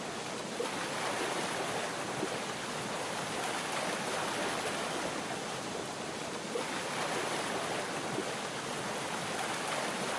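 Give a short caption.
Ocean waves lapping gently.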